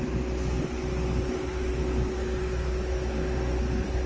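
Steady mechanical hum of machinery running, with a deep drone and one constant mid-low tone throughout.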